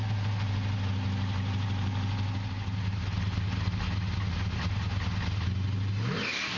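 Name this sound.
car engine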